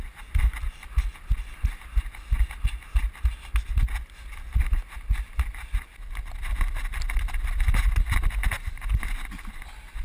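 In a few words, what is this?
footsteps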